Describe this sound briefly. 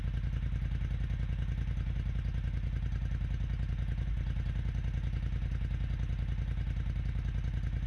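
Polaris Scrambler 1000 ATV engine running steadily, its note holding the same throughout.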